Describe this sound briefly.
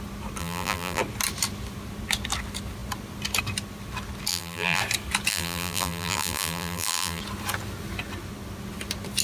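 Irregular small clicks and taps of a screwdriver and hands working on the screws, plastic and metal parts inside an opened hoverboard, as its battery is taken out.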